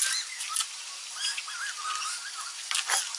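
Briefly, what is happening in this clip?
A few small clicks and taps of a pen being put down and handled on an open notebook on a wooden desk.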